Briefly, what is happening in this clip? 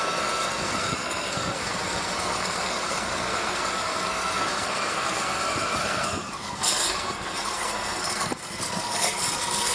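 Caterpillar D7R crawler bulldozer's diesel engine running steadily.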